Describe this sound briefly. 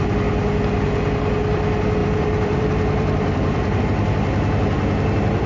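Hoover front-loading washing machine running, its motor and drum giving a steady whine that rises slightly in pitch and grows louder.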